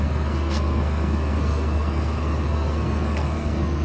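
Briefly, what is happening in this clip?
Steady low mechanical drone of a rubber-tyred gantry crane's drive and power unit running as it holds a suspended load, with a few faint ticks.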